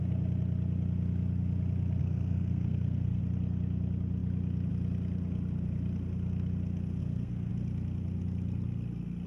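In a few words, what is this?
aircraft engine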